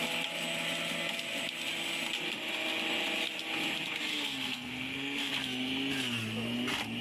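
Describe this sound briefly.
Electric centrifugal juicer (Selecline) running, its motor whining steadily while it shreds carrot, beetroot and apple, with scattered clicks of pieces against the spinning basket.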